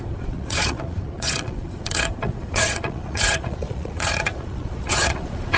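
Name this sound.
ratchet wrench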